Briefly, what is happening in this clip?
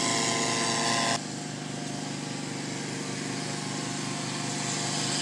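Small engine of a truck-mounted mosquito fogger running steadily, growing louder as the truck approaches.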